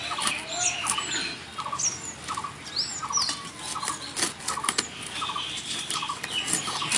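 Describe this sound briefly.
Birds calling.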